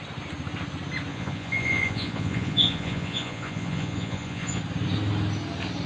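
Wild blue-rumped parrots (tanau) giving a few short, high chirps, the loudest about two and a half seconds in, over a low steady drone. This is a field recording used as a lure call for trapping the birds.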